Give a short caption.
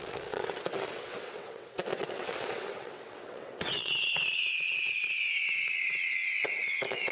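Aerial fireworks display going off: a dense, continuous barrage of bangs and crackling from bursting shells.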